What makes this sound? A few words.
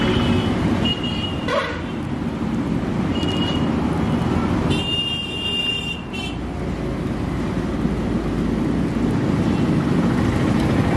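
road traffic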